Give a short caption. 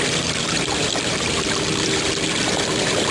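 A thin stream of water trickling and splashing steadily down over mossy rocks in a small hillside cascade.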